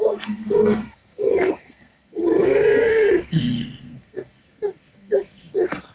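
Mother cat in labour crying in short, repeated calls, about two a second, with one longer drawn-out cry in the middle.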